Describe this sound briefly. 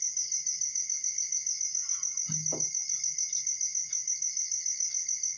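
Cricket chirping.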